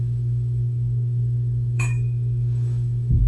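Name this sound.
chalice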